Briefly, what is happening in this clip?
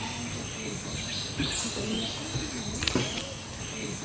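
Tropical rainforest ambience: a steady high-pitched drone of insects, with repeated low rising-and-falling animal calls and scattered chirps over it.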